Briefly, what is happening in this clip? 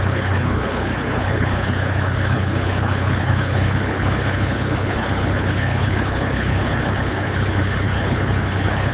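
2007 Mazda BT-50's 3.0-litre four-cylinder turbo diesel idling steadily. It is heard first close up under the open bonnet.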